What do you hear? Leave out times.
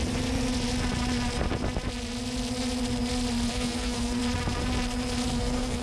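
Multirotor drone's motors and propellers humming at one steady pitch.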